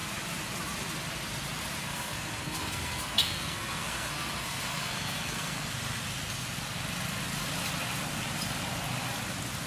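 Steady low rumble of road traffic going by. One brief sharp click about three seconds in.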